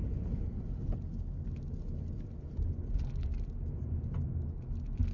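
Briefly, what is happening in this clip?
Car driving, heard from inside the cabin.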